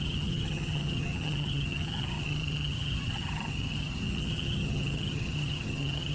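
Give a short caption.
A chorus of calling animals.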